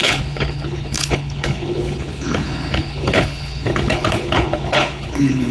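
3D-printed plastic sleeve being pushed down over a 3D-printed plastic case frame: irregular clicks, knocks and scrapes of plastic on plastic as the tight-fitting sleeve slides on.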